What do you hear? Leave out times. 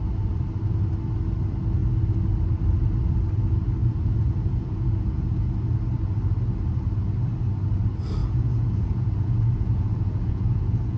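Cabin noise of a Boeing 757 on the ground before departure, its engines at idle: a steady low rumble with a steady hum on top.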